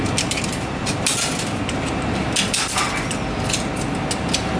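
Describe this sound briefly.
Steel kitchen shears snipping and crunching through hard barnacle shells: sharp, irregular clicks and cracks with a light metallic clatter.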